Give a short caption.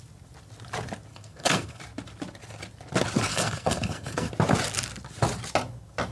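A Panini Select basketball mega box being opened by hand, with its foil trading-card packs crinkling as they are pulled out and handled. The sound is a run of irregular sharp crackles and taps.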